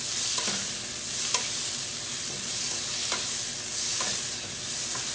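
Crumbled sausage with diced onion and tomato sizzling in a frying pan while a spatula stirs them: a steady frying hiss with a few light scrapes of the spatula against the pan.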